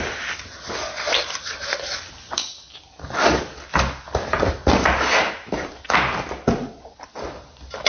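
Mouth sounds of a man eating spicy soup: irregular chewing and breathing sounds, with a tissue rubbing on his face near the start. A short ringing tone comes in near the end.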